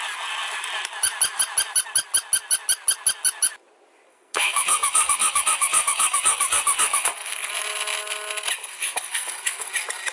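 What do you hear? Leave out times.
Battery-powered plush toys run from a switch, whirring and squeaking: first a toy dachshund.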